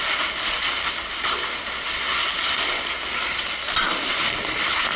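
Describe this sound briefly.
Covert body-wire transmitter recording: steady hiss and crackling static over voices too indistinct to make out.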